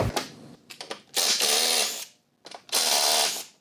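Ratchet wrench with a 10 mm socket backing out a bolt. It gives two bursts of rapid ratcheting, each under a second, with a few light clicks between them.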